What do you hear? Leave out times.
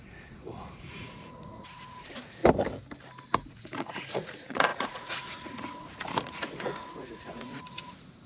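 Knocks and thumps of a large barramundi being handled and laid on a measuring mat on a boat deck.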